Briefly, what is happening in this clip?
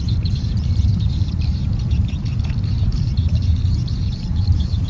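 Insects chirping in a fast, steady high trill, over a low rumble.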